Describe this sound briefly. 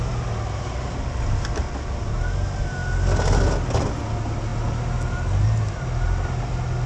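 Jeep Cherokee XJ engine running steadily at a slow off-road crawl, a low drone throughout.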